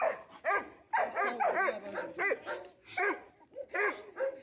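Dog barking repeatedly, a dozen or so short barks in quick bursts.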